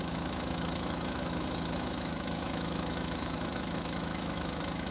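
Engine-driven water-well drilling rig running steadily, its engine giving a fast, even pulse.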